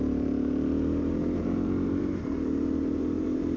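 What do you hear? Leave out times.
Dual-sport motorcycle engine running at road speed, the revs dropping and climbing again several times as the throttle is rolled off and back on, over wind rush.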